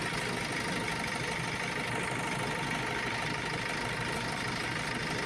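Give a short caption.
Kia K2500 diesel engine idling steadily while air is being purged from its fuel system.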